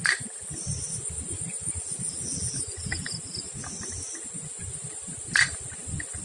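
Insects chirring in a steady high drone. Two sharp, loud clicks cut in, about five seconds apart.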